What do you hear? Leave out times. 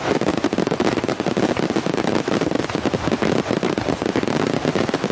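A professional aerial fireworks display in a dense, continuous barrage.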